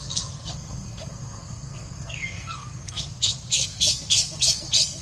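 Baby macaque crying in distress, a run of shrill squeals about four a second that starts about two and a half seconds in, after a few at the very start.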